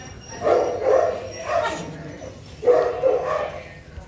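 Several dogs vocalising in short bursts of barks and yips, with pauses between, around a second in, near two seconds and again around three seconds in.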